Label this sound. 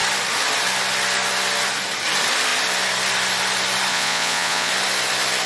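drill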